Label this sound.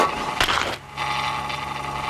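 impacts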